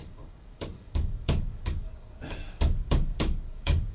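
Light fixture being handled and fitted to a ceiling electrical box: about nine sharp knocks and clicks of metal parts at an uneven pace, with a short squeak about halfway through.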